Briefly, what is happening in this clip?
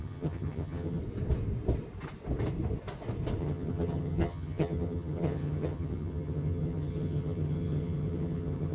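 Passenger train coach running on the rails, heard from its doorway: a steady rumble with the clickety-clack of wheels over rail joints and points, coming in irregular clusters of sharp clicks.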